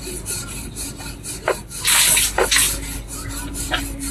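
Wooden rolling pin rolling dough back and forth on a rolling board: quick repeated rubbing strokes, a few a second, with a louder, longer stroke about two seconds in.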